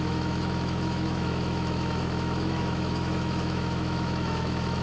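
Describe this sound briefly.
Farmall tractor engine running steadily while pulling a plow.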